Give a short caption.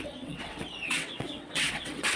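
Scattered knocks, clicks and rustling from a lattice plastic basket being handled and tipped, with brief bird calls in the background.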